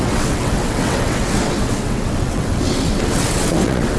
De Krijtberg Singel, Binnenstad, Amsterdam, Nizozemsko - De Krijtberg
De Krijtberg of Sint-Franciscus Xaveriuskerk is een rooms-katholieke rectoraatskerk in het centrum van Amsterdam, gewijd aan de heilige Franciscus Xaverius. De kerk staat aan het Singel en maakt deel uit van binnenstadsparochie van de Heilige Nicolaas. Hij staat in de volksmond ook wel bekend als De Rijtjeskerk.